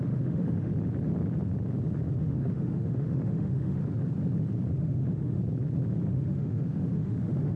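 Steady low rumble of the atomic bomb blast on an old film soundtrack. It is even and unbroken throughout, with no separate bangs.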